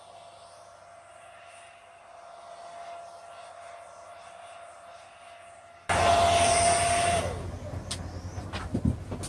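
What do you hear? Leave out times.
Hand-held blow dryer running over a wet acrylic paint pour, blowing the paint across the canvas: a steady rush of air with a steady whine.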